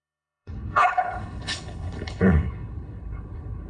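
A dog barks twice: a sharp, loud bark about a second in, with the pitch dropping, and a second bark about a second and a half later.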